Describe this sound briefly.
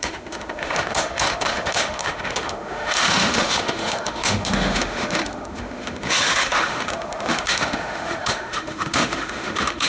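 Clear rigid plastic clamshell packaging of a paint-brush set clicking and crackling as hands press, bend and pry at it to get it open.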